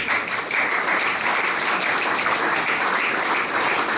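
Applause from a roomful of people: dense, steady clapping.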